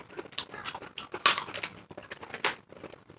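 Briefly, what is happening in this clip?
Two people biting into and chewing raw apples, with irregular crisp crunches throughout.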